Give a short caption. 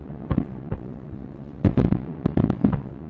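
Fireworks display.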